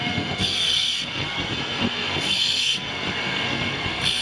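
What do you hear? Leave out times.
Grinding wheel running steadily while the teeth of a steel hole saw are ground one at a time.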